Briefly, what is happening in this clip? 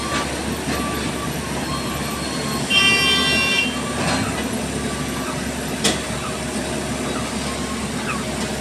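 Heavy diesel engines running steadily as a tipper truck with its hydraulic dump body raised unloads.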